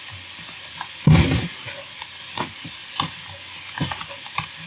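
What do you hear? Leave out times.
Typing on a computer keyboard: a run of separate keystroke clicks.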